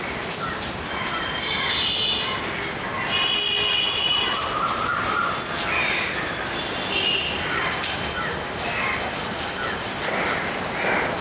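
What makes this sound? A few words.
chirping animal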